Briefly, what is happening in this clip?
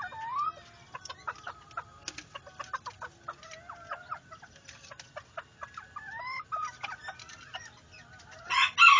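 Polish Frizzle chickens making short, soft calls among scattered clicks.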